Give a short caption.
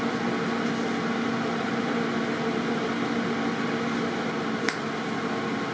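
Steady electrical hum of a TIG welding setup at work on cast aluminum, with a few sharp clicks.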